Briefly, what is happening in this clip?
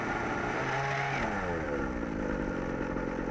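Small engine of a radio-controlled buggy, heard from its onboard camera, revving up and down repeatedly as it drives over grass.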